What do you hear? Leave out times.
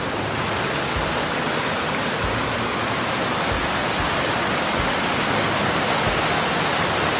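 Small mountain creek rushing steadily over rocks and a little cascade.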